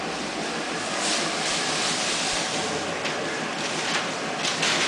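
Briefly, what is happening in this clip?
Steady running noise of compressed-air and paint-booth equipment during spray painting.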